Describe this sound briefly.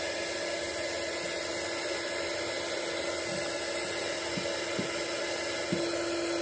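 Small handheld 300 W heat gun running steadily, its fan and motor giving a constant hum with a steady whine, blowing hot air onto an SD card.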